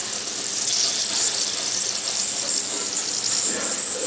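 Raisins frying in hot oil, a steady sizzle as they puff up.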